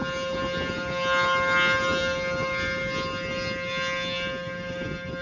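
ACA P-15 rotating outdoor warning siren sounding the Alert signal: one steady pitch held without rising or falling. It swells loudest about one and a half seconds in as the rotating horn faces the listener, then fades as the horn turns away. Wind buffets the microphone underneath.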